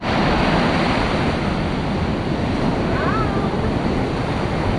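Ocean surf breaking on a rocky shoreline, a steady rush of noise with wind buffeting the microphone.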